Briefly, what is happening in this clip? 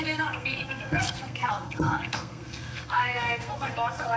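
A woman speaking, with three sharp taps.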